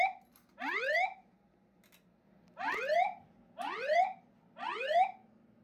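Fire alarm speaker-strobe (System Sensor SpectrAlert Advance) sounding a voice-evacuation whoop tone. Each whoop is a rising sweep of about half a second. Two whoops come a second apart, then a pause of about a second and a half, then three more, in the gap between repeats of the recorded evacuation message.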